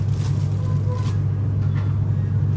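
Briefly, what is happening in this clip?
Steady low machine hum, with scattered light clicks and rustles.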